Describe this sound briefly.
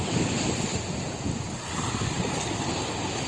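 Sea waves washing against a sloping concrete seawall, with wind buffeting the microphone in an uneven low rumble.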